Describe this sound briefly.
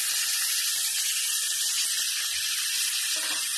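Raw pork pieces sizzling in a frying pan of sautéed garlic, onion and tomato just after being added: a steady hiss without breaks.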